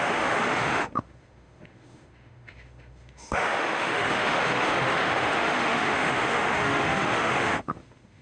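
Blowtorch flame hissing steadily against a burning, puffed 2S LiPo soft-case battery. The rush cuts off suddenly about a second in, leaving faint crackling from the burning pack. It starts again at about three and a half seconds and stops abruptly with a click near the end.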